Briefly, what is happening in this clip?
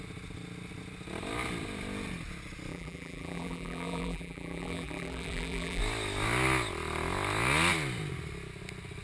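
Dirt bike engines running, revving up and down several times.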